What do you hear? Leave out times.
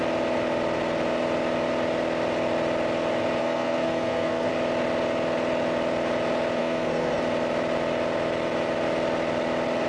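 Piper PA-28-180's four-cylinder Lycoming O-360 engine and propeller droning steadily at constant power, heard inside the cabin in flight, with a steady hiss of air over the airframe.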